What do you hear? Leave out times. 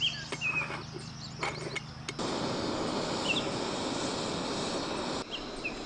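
Small birds chirping over outdoor ambience.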